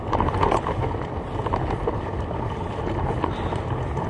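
Toy doll stroller wheels rolling over asphalt while it is pushed along at a walk, a steady rough rolling noise with a few light irregular knocks.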